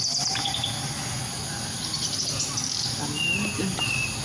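Birds chirping in two quick high trills, one at the start and one around the middle, with a few short whistled notes after, over a steady high insect drone.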